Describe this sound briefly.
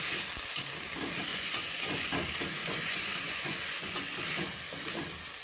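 Diced potato, onion and tomato sauce sizzling in a stainless steel pot as a wooden spoon stirs and scrapes through them, a steady hiss with small scraping clicks.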